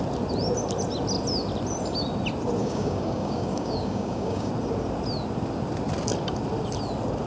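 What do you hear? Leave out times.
Small songbirds chirping and twittering in scattered short, high calls.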